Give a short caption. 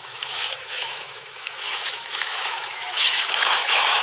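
Tropical forest ambience: a steady high-pitched insect drone, broken by short bursts of rustling noise.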